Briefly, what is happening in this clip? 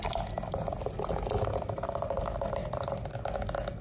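Thick blended avocado-and-milk purée poured from a blender jug into a glass bowl, plopping and splattering as it lands.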